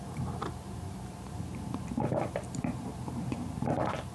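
Close-up sipping and swallowing of drip coffee from a ceramic mug: quiet at first, then wet clicking gulps about two seconds in and again near four seconds.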